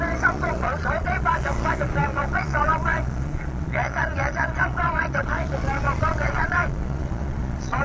Speech > Solo speech
Man sell clam and crab say 'Sò lông, sò lông, ký bự 30 ngàn một ký, sò lông đây. Ghẹ xanh, ghẹ xanh, sống, con 20 ngàn, 20 ngàn một con, ghẹ xanh đây'. 2025.12.16 16:54